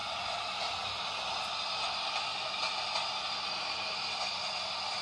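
Steady hiss-like noise with a few faint ticks.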